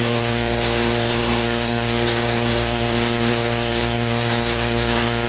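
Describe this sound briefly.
Steady electrical mains hum with a layer of hiss and no other sounds standing out.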